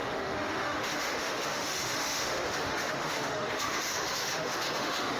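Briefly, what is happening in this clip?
Fast floodwater rushing and churning: a loud, steady wash of noise with no pauses.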